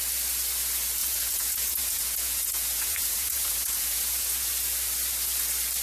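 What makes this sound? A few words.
keyboard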